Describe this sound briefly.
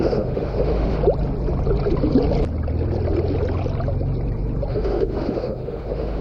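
Floodwater sloshing and splashing as a person wades through it, over a steady low rumble.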